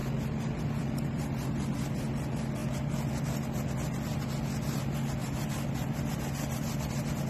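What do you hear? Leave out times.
A stiff brush rubbing over a painted canvas, burnishing gold leaf in quick repeated strokes, over a steady low hum.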